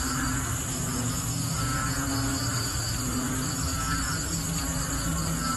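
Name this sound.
frog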